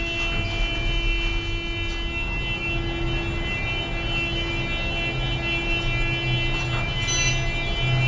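Otis elevator car travelling down between floors, heard from inside the car: a steady low motor hum and a steady whine, the hum growing stronger in the second half, with a short click about six and a half seconds in.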